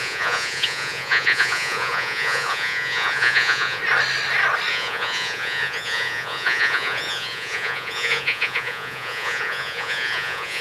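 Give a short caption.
Many birds calling at once: a continuous din of overlapping calls with no pause.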